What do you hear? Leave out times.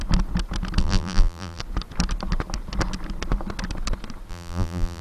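Riding a bicycle.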